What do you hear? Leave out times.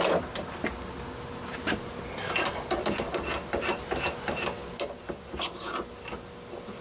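Metal clicks and clinks of a drill bit being changed by hand in a lathe's tailstock drill chuck.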